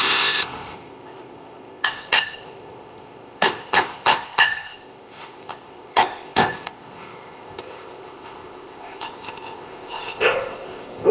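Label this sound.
angle grinder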